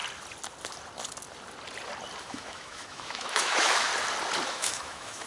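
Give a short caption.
Small waves lapping at the river bank.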